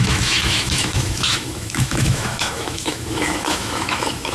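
Chewing and mouth sounds of people eating fried steak, with scattered short clicks of forks and knives against plates.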